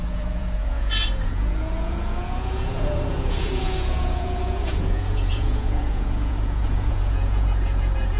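Orion VII CNG city bus idling with a steady low engine hum. About three seconds in there is a burst of compressed-air hiss lasting about a second, and a thin high squeal starts near the end.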